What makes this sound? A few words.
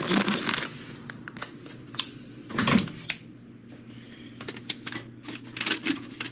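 snack bag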